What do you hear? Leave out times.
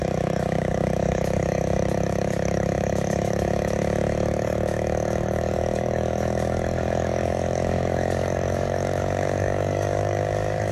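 A vehicle engine running steadily under way.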